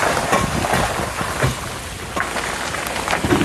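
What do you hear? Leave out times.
Car driving slowly over a rough, potholed road with puddles: a steady rush of tyre and gravel noise, with a few sharp knocks from the car jolting over the holes.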